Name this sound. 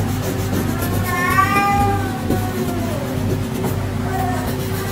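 animal call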